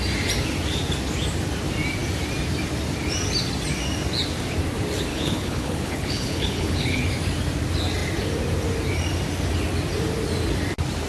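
Aviary birds chirping in short, scattered calls over a steady low ambient rumble.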